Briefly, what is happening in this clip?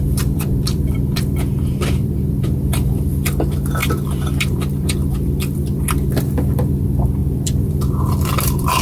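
Close-up chewing and crunching of crispy deep-fried pork knuckle (crispy pata), with many short crisp crackles all the way through, over a steady low hum.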